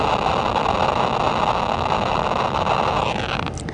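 Geiger counter (TBM-3 survey meter) clicking so fast over a uranium-oxide-glazed Fiesta ware plate that the clicks merge into a dense, steady crackle: a high count rate from the radioactive glaze. The crackle stops suddenly near the end as the counter is moved off the plate.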